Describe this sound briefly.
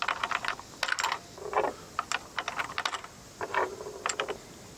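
5.56/.223 cartridges pressed one by one into a fixed AR-15 magazine through its open loading door: a run of sharp, irregular metallic clicks, often in quick pairs, as each round snaps into place.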